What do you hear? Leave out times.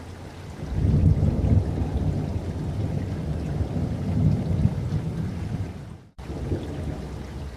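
Low rumbling noise that swells and fades.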